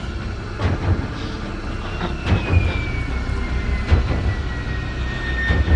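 Jet fighter engine noise from a film soundtrack: a steady low rumble with heavy thuds every second and a half or so, and a high whine that slowly falls in pitch from about one and a half seconds in.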